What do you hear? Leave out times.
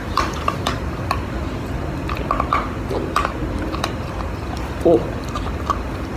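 Beagle puppy chewing a dog treat.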